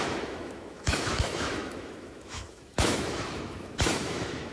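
Shotguns firing at driven ducks: four loud shots, near the start and at about one, three and four seconds in, each trailing a long fading echo, with fainter, more distant shots between them.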